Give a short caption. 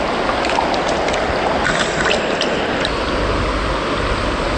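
River current rushing steadily.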